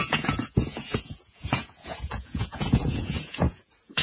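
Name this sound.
charcoal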